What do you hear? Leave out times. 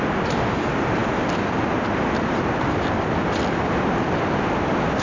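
Steady wash of ocean surf on a wide, flat beach, with faint, sharp ticks scattered through it.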